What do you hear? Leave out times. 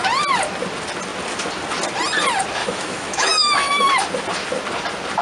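Newborn kittens mewing: two short, high, rising-and-falling mews.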